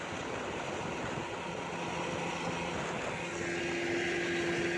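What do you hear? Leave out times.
1967 Evinrude Fastwin 18 hp two-cylinder two-stroke outboard running at speed under way, with wind on the microphone.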